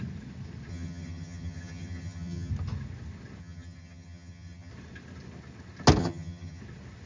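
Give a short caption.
Steady rain during a thunderstorm.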